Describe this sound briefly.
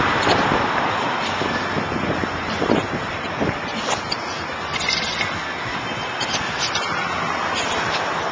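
Outdoor ambience: a steady hiss that swells and fades several times, with scattered light clicks.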